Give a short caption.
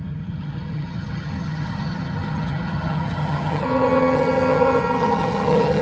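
Diesel-hauled Bangladesh Railway intercity train (Sundarban Express) passing.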